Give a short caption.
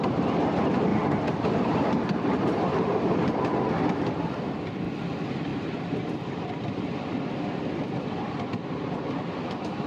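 Miniature railway train running along the track, heard from on board an open passenger carriage.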